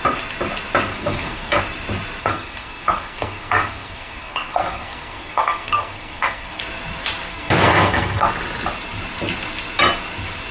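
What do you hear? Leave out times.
Diced onion sizzling in oil in a non-stick frying pan, with a wooden spoon stirring and knocking against the pan in short clicks.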